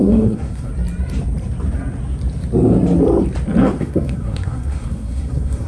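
Puppies growling over cartilage bones: a growl at the start, then a longer one about two and a half seconds in and a short one just after, with small clicks of gnawing between.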